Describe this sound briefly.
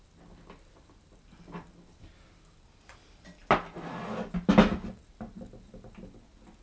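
Small clicks and knocks of CNC router frame parts being handled on a wooden table.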